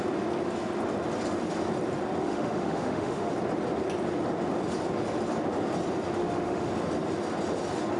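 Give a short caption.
Power Soak pot-and-pan washer running: its pump drives the soak tank's water in a continuous churning current, a loud, steady wash of moving water over a constant hum.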